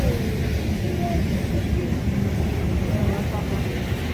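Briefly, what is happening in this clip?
Steady rush of surf and wind, with the low voices of people murmuring nearby now and then.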